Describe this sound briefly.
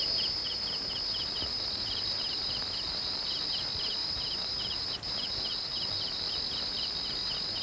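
Night insects, crickets, chirping.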